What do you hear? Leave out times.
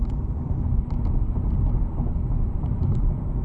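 Steady low road and engine rumble inside a car cruising at highway speed, heard from the windshield.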